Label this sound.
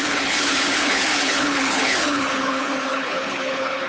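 race car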